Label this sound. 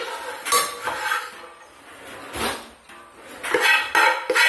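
spoon and pot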